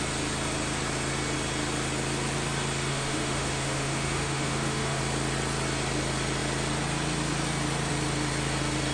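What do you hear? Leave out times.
Wood-Mizer LT15 bandsaw sawmill running.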